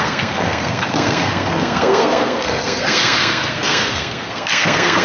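Inline roller hockey play echoing in a sports hall: skate wheels rolling on the court and sticks clacking, with several sharp slaps of stick on puck or stick.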